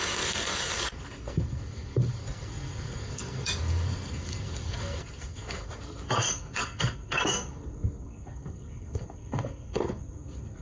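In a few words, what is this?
dishes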